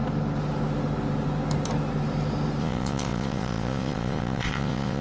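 Computer keyboard and mouse clicks: three quick double clicks, roughly a second and a half apart, over a steady low hum.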